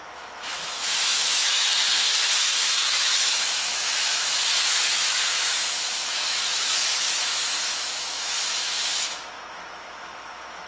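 Steam locomotive C57 180 venting steam from its cylinder drain cocks as it slowly pulls away: a loud, steady hiss that starts about half a second in and cuts off sharply near the end.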